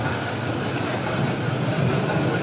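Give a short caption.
Vintage electric tram running past on its rails.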